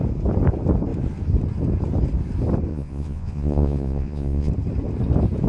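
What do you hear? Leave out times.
Wind buffeting the phone's microphone as the bicycle rides along, a steady low rumble. A car passes on the road alongside.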